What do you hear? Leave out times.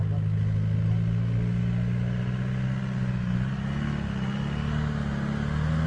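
Land Rover Defender's turbocharged 2.9-litre engine working under load as the truck crawls through a deep rut, its revs rising and falling repeatedly as the throttle is fed in and backed off.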